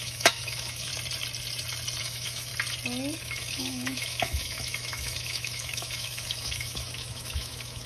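Breaded chicken frying in hot canola oil in a Dutch oven: a steady crackling sizzle. A sharp click of metal tongs comes about half a second in, and a brief hum of voice near the middle.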